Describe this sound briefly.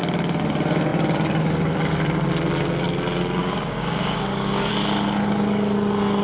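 Piston engines and propellers of a Fokker D.VII and a Royal Aircraft Factory S.E.5a flying overhead. The two engine notes overlap, each sweeping up and down in pitch again and again as the biplanes wheel and pass.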